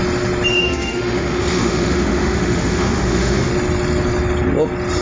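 A steady rumble of room noise with a constant low hum fills the hall. A couple of faint sharp clicks from a table tennis ball come in the first two seconds.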